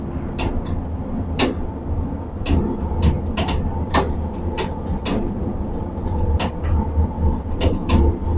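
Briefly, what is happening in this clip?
Overhead ladle crane running as it lifts a ladle of molten steel, heard from inside the crane cab: a steady low rumble and a faint steady hum.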